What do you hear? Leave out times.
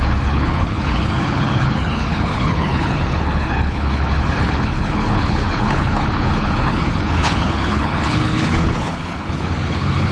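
Inside a 2002 Gillig Advantage transit bus under way: the Cummins ISC diesel engine and Voith transmission run with a steady low rumble. Over it sits a whine that rises and falls in pitch as the bus speeds up and slows.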